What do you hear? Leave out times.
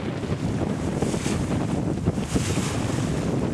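Wind buffeting the microphone over water rushing and splashing along the hull of a Colvic Victor 34 sailboat under way.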